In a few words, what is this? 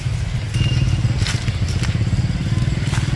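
engine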